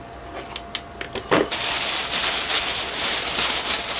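A few light clicks and a knock about one and a half seconds in, then a thin plastic shopping bag rustling and crinkling as a hand rummages in it.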